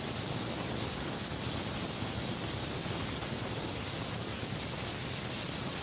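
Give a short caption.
Sliced bitter gourd sizzling in hot oil in a kadai, stirred with a metal ladle.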